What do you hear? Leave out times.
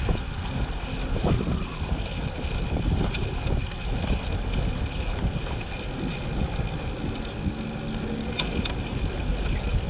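Wind buffeting the microphone while riding a bicycle, a steady low rumble.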